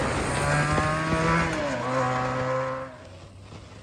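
Benelli TNT 300's parallel-twin engine accelerating away through the gears. Its pitch climbs, drops at an upshift about two seconds in, and climbs again. The sound falls away sharply about three seconds in, leaving the engine faint.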